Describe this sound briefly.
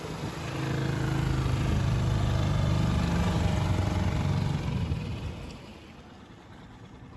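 Small Mercury tiller outboard motor running under way, pushing an aluminium jon boat across open water along with the rush of water and wind.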